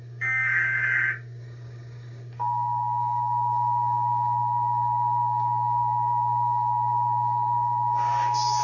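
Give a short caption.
Emergency Alert System Required Monthly Test tones from a television speaker: three short bursts of warbling SAME header data.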